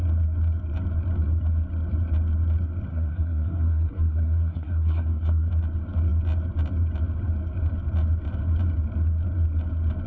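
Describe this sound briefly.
Steady low rumble of wind and tyre noise picked up by a handlebar-mounted action camera on a mountain bike riding at speed.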